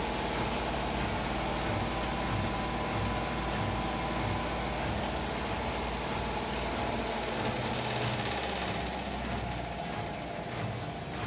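Electrolux PerfectCare 600 front-loading washing machine with an inverter motor spinning in the last minutes of its cycle, set to 1200 rpm. It gives a steady machine hum with a regular low throb.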